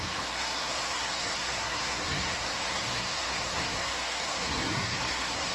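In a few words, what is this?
line noise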